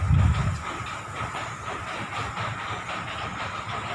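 Wind of a storm blowing up, rushing through the trees as a steady noise, with a gust buffeting the microphone about half a second in.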